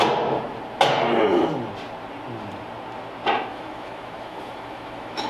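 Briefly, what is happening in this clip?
Sharp metal knocks and clanks from handling an old DoAll vertical band saw's housing and fittings. Five come in quick succession, each ringing briefly, and one rings on with a falling pitch. Two fainter knocks follow later.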